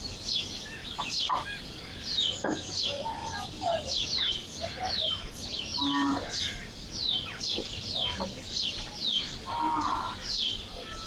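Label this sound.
bird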